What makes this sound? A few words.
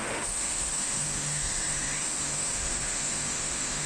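train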